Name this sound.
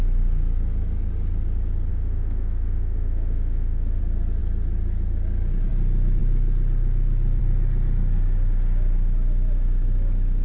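vehicle engine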